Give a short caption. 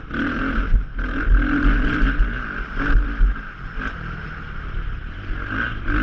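A 2015 KTM 350 XCF-W Six Days' single-cylinder four-stroke engine revving up and down under hard throttle on a race trail, with repeated knocks and clatter from the bike over rough ground. Late on.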